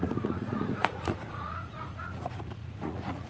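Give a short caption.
Light knocks, taps and clicks of workshop parts being handled on a plywood bench, a sanding backing pad picked up, turned over and set down, over a steady low hum.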